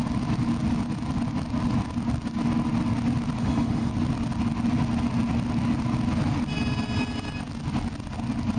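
Cabin noise of a long-distance bus at highway speed: a steady low drone of engine and tyres on the road. About six seconds in, a brief high-pitched tone sounds for about a second.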